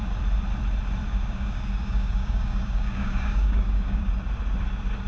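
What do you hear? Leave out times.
Semi truck's diesel engine running steadily at low revs while the truck reverses slowly.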